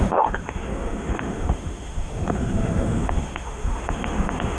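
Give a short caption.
Muffled underwater sound through an action camera's waterproof housing while snorkelling.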